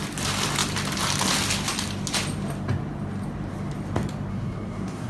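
Silk saree and its plastic wrapping rustling and crinkling as they are handled and spread out. The rustle is loudest in the first two and a half seconds, then dies down to a couple of faint ticks.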